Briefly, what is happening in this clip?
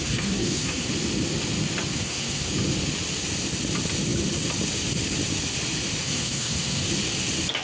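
Slices of black pudding frying in a pan.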